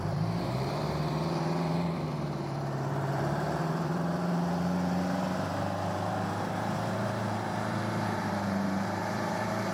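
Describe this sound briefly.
Michigan Clark 175-A wheel loader's diesel engine running under load.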